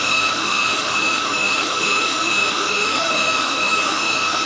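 Stone-cutting machine's diamond blade cutting a wet stone block under water spray: a steady grinding noise with a constant high whine.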